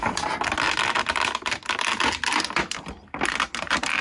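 Thin clear plastic packaging tray crackling and clicking in a rapid, irregular run of sharp clicks as an action figure is worked free of it.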